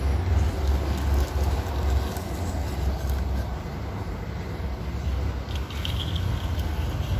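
Small plastic-wheeled toy cars rolling across ceramic floor tiles: a steady low rumble with a rough hiss.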